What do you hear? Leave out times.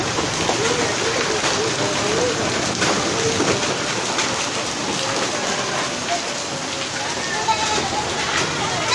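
Heavy rain mixed with hail falling on concrete: a steady hiss.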